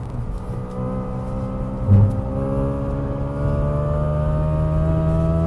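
Car engine pulling hard under acceleration from inside the cabin, its drone rising slowly and steadily in pitch as the speed climbs, with one short thump about two seconds in.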